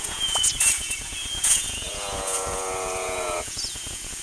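A long, steady animal call, a bleat-like cry about one and a half seconds in that lasts a second and a half, over a background of short high chirps.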